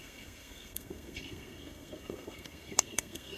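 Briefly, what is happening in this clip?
Sharp clicks and taps of eggs being cracked on the rim of a glass bowl and of utensils and bowls touching glass, over a background of hens clucking and small birds chirping.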